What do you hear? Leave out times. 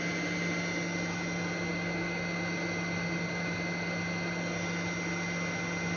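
Steady hum and even hiss of running electrical equipment, with a faint high-pitched whine, unchanging throughout.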